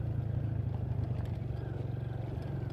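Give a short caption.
A small engine running steadily, a low even rumble.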